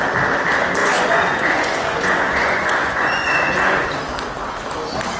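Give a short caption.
Table tennis ball clicking off bats and the table in sharp ticks during rallies, with voices in the background.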